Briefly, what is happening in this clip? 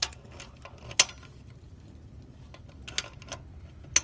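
Irregular sharp clicks and knocks of hand tools and metal parts being worked at a wheel hub, about eight of them spread unevenly, over a steady low hum.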